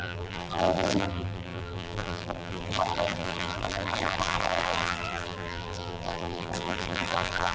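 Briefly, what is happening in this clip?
Hands washing vegetables in a large aluminium basin of water, with irregular splashing and sloshing as they are rubbed and swirled.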